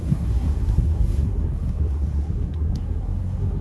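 Steady low rumble of a car ferry under way, with a constant deep drone and noise but no distinct events.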